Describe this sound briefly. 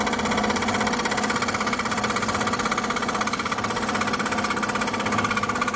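Scroll saw running, its blade reciprocating rapidly as it cuts a curve through a thin sheet workpiece: a steady, fast chatter.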